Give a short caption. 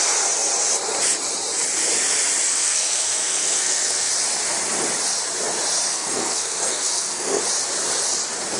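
Pneumatic spray gun for sprayable seam sealer hissing steadily as compressed air atomises the sealer, set to a higher material feed.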